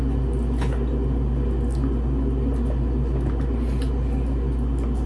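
Steady low hum of room noise, with a few faint light clicks as cucumber slices are handled on a plate.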